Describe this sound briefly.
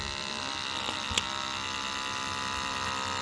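Handheld electric capsule espresso maker's pump whirring steadily as it pushes espresso out into a cup.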